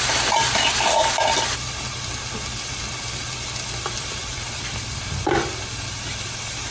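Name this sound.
frying pan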